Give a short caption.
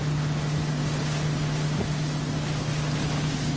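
Motorboat engine running at a steady cruising speed, a constant low hum, over an even rush of water and wind noise.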